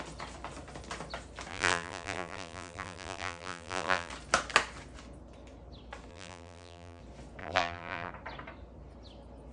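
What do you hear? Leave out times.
Tarot deck being shuffled by hand.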